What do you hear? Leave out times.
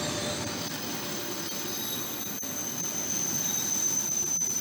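Electric freight train passing close by.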